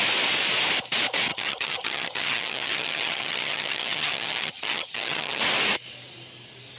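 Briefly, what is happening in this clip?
A loud, steady rushing hiss.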